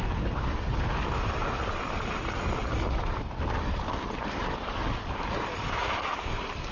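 Wind buffeting the microphone over the rumble of mountain bike tyres rolling along a rocky dirt trail, with a sharp click near the end.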